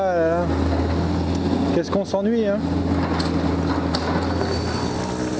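A vehicle engine running with a steady low hum. Two short warbling sounds come over it, one just after the start and one a little after one and a half seconds in.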